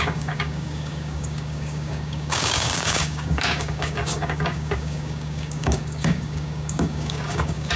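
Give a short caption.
A deck of cards being shuffled by hand.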